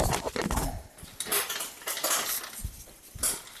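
Recumbent trike drivetrain clicking and rattling as the chain is shifted toward the large chainring and largest rear cog: a quick run of sharp clicks in the first second, then scattered single clicks.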